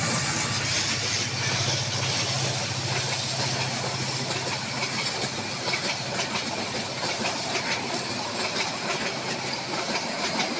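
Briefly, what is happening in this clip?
Diesel locomotive passing close by with its engine droning.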